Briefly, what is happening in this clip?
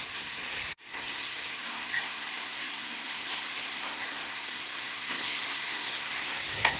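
Stir-frying in a steel wok.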